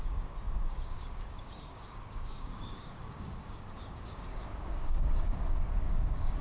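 Small birds chirping in quick, repeated short calls, over a low rumble that grows louder about four and a half seconds in.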